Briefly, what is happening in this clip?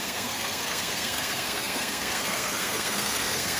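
Water splashing down a small stacked-stone waterfall into a pond, a steady rushing.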